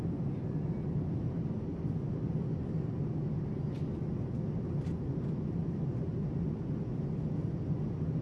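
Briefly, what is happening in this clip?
Steady, unchanging drone of airliner cabin noise at cruise: engine and airflow rumble heard from inside the cabin, low-pitched and even throughout.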